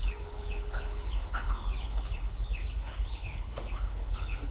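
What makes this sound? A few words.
rooster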